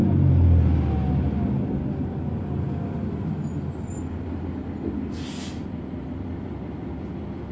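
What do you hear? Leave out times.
2007 New Flyer D60LFR articulated diesel bus, heard from inside, its Cummins ISM engine and Allison transmission running at low speed.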